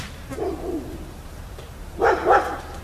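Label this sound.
dog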